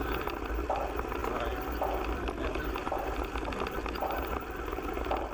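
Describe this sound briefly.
Mountain bike rolling fast down a wet, rough dirt road: wind noise on the microphone over tyre rumble, with small rattles and clicks from the bike over the bumps.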